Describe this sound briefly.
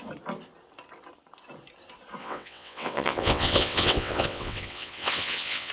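Twigs and branches rustling and crackling as a long pole is worked through a treetop to snag a clump of mistletoe. Faint scattered rustles first.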